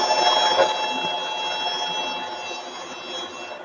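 Rotary screw air compressor with a permanent-magnet motor on a variable-frequency drive, giving a steady whine of several held tones that fades away over a few seconds as the machine shuts down. It stops because it has reached pressure and no compressed air is being drawn.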